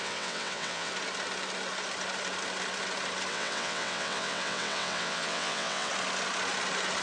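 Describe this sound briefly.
Four-row combine harvester's engine and cutting and threshing machinery running steadily while it harvests lodged rice. It grows steadily louder as it approaches.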